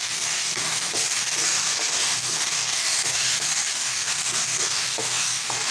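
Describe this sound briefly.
Ground pork with tomato and onion sizzling in oil in a wok, with oyster sauce just added, while a spatula stirs and scrapes through it, giving frequent light clicks on the pan.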